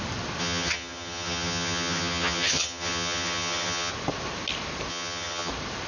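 Sharp clicks of a plastic water bottle being handled: one about half a second in and a quick cluster of three about two seconds in, then a few fainter clicks, over a faint steady background hiss.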